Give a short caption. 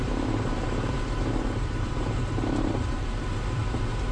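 Cirrus SR20's four-cylinder Lycoming IO-390 engine idling steadily, heard from inside the cockpit as the plane rolls out after landing.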